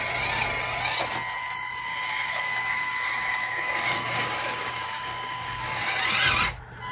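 Micro RC crawler's small electric motor and geartrain whining steadily as it climbs a foam hill, cutting out briefly about six and a half seconds in and then resuming.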